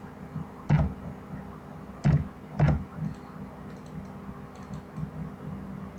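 Three clicks of computer keys, as a number is typed: one about half a second in, then two close together a little past the middle, over faint room tone.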